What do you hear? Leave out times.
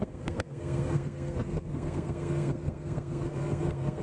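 Bay boat's outboard motor running at planing speed, mixed with the rush of the wake and wind on the microphone. The engine note shifts a few times as the throttle changes.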